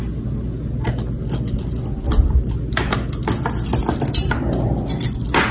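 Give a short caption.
Jewelry being handled: scattered light clicks and clinks of a metal chain necklace and small pieces moving against each other, with faint rustling.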